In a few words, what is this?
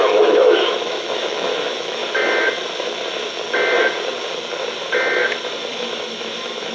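weather radio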